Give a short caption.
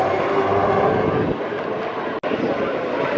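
V8 Supercar engines running hard as the cars go through the corner, their pitch rising and falling with the throttle and gear changes.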